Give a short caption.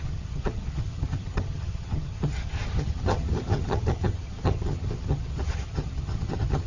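Steel G-pen dip nib scratching across drawing paper in many quick, short strokes as a line drawing is inked.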